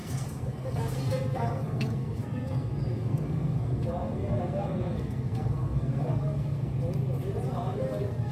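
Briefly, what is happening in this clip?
Busy eatery ambience: indistinct background chatter from several people over a steady low hum, with scattered short clicks.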